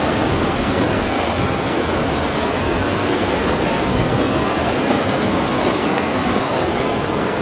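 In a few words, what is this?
river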